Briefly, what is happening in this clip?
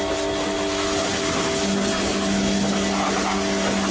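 Pressure washer running, its motor humming steadily while the jet sprays water over a car's bodywork, rinsing off the traffic film remover pre-wash.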